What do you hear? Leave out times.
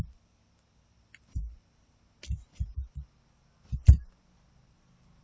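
Scattered short taps and clicks, about nine in small clusters, from a computer keyboard and mouse as numbers are typed into form fields.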